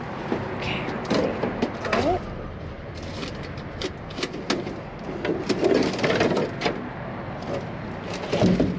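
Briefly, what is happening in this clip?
Trash being rummaged through in a steel dumpster: plastic containers, cardboard and other items knocked and shifted, making scattered clatters and rustles over a steady low hum.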